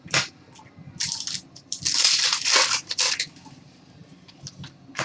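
Trading cards being handled and slid across one another: a few short, scratchy swishes, bunched together about two to three and a half seconds in.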